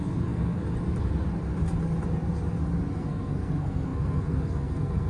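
Inside a 2022 Nova Bus LFS city bus under way: a steady low hum from the engine and drivetrain, mixed with road and tyre noise.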